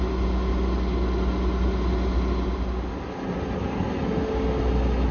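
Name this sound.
combine harvester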